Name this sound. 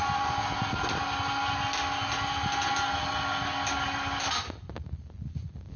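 electric motor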